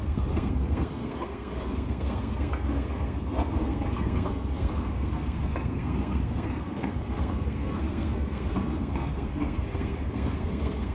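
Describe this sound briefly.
Freight train passing.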